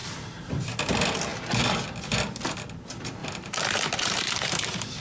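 Hands rummaging in a crinkly plastic bag and handling cables inside a steel PC case: irregular rustling and clicking, with a sharp knock about two seconds in and a busier spell of rattling around four seconds in.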